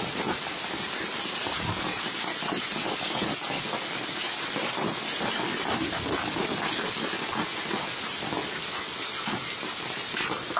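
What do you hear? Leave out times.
Hail falling with heavy rain: a dense steady hiss of pelting rain, with frequent sharp cracks of individual hailstones striking.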